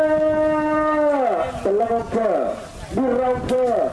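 A man's voice calling in long drawn-out notes: the first is held steady for over a second and then falls away, followed by a few shorter calls that also hold and drop.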